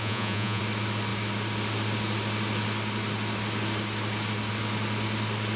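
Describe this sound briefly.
Steady drone of a sightseeing aircraft's engine and airflow heard from inside the cabin: a constant low hum over a rushing noise, unchanging throughout.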